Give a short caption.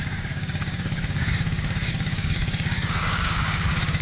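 A motor engine running steadily with a low, rapid pulsing that slowly grows louder.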